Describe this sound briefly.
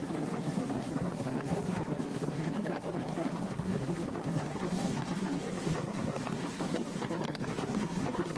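Steady running noise of a moving express train, with wind on the microphone.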